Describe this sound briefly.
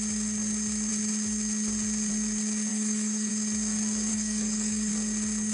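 Small yellow plastic-geared DC hobby motor, the wheeled robot-car type, running at a steady speed with an even, single-pitched whine.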